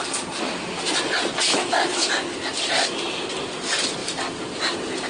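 Small dog making a string of short whining noises while play-wrestling with a cat, mixed with quick scuffling clicks.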